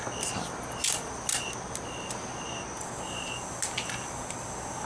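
Sharp clicks and snaps of a roll of cellophane tape being handled as pieces are torn off: two close together about a second in, a weaker one near the end. A faint, short high chirp repeats about every half second behind it.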